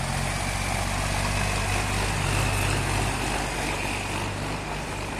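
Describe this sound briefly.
M35A2 deuce-and-a-half army truck's multifuel diesel engine running at low speed as the truck approaches and manoeuvres in, growing louder, with a high whine that rises and falls with engine speed.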